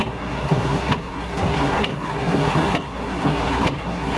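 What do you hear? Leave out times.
Heavy thunderstorm rain pouring onto a car's roof and windshield, heard from inside the car.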